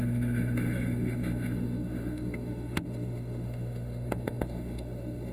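Steady low mechanical hum of reef-tank pumps, heard through a waterproof camera held underwater. One sharp click comes about halfway through, and three quick clicks follow about a second later.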